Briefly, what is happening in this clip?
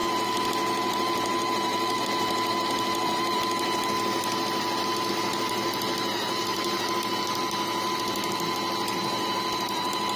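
Brother Tendy Special computer sewing machine running and stitching a zigzag stitch.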